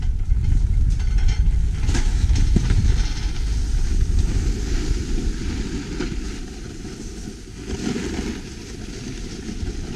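Wind rumbling on a GoPro helmet-camera microphone while sliding over groomed snow, with the hiss and scrape of the skis or board on the snow swelling now and then. It quietens for a few seconds near the end as the pace slows.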